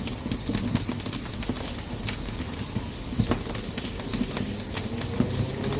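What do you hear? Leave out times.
Aluminium pressure cooker on a wood-burning stove hissing steadily as it vents steam through its weighted valve, a sign that it is up to pressure. Wood fire in the firebox crackling with short sharp snaps over the hiss.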